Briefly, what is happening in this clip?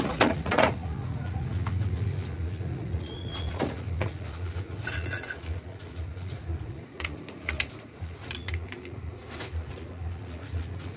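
Background ambience: a steady low hum, with scattered sharp clicks and a few brief high chirps.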